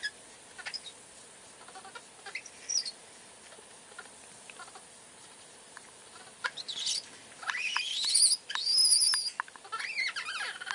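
Infant vervet monkey calling in distress: scattered short chirps, then loud high-pitched squeals that sweep upward, loudest about seven to nine seconds in, and a wavering, trilling cry near the end.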